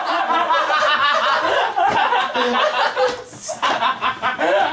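A group of young men laughing loudly together, several voices overlapping in chuckles and cackles.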